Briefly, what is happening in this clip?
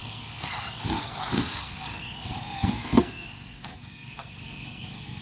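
Radio-controlled off-road race cars running laps on a dirt oval.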